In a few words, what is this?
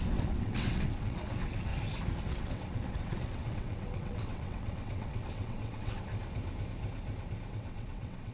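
bus engine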